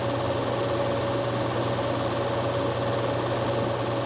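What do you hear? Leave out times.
A small machine running steadily: a rapid, even mechanical clatter over a constant hum, unchanging throughout.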